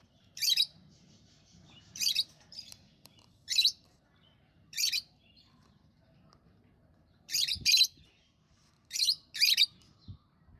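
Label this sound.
lovebird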